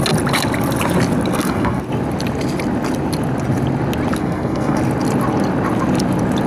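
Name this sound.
boat engine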